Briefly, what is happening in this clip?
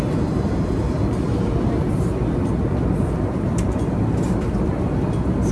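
Steady low rumble of jet airliner cabin noise in flight, with a few faint clicks.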